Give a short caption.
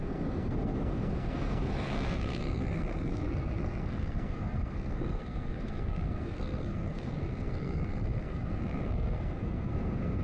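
Wind rushing over the microphone and road noise from a vehicle travelling at speed, with a faint steady whine underneath.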